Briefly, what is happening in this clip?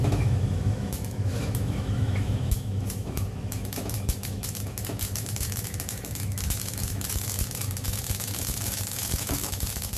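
Sesame seeds dry-roasting in a hot stainless steel pan while a silicone spatula stirs them.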